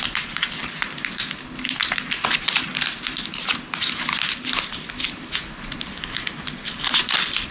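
Colored origami paper crinkling and crackling as small hands fold and crease it, in many short, irregular crackles.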